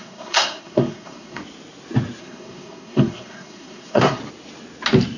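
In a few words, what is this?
footsteps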